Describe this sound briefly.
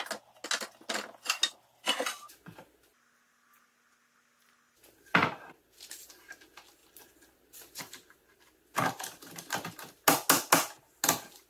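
Knocks and clatter of pine boards being set down and pressed together.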